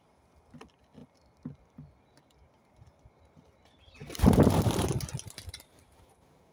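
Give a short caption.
White pigeons pecking grain off a wooden board, giving scattered soft taps and knocks, with a few short high bird chirps in between.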